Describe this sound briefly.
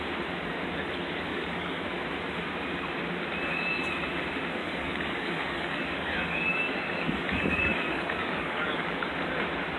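Steady outdoor background noise, an even hiss.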